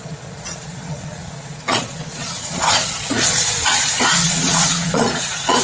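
Steel spatula stirring and scraping a thick onion-tomato masala in a stainless steel pan, clinking against the pan over a soft sizzle as freshly added chilli powder and ground spices fry in. The stirring starts about one and a half seconds in.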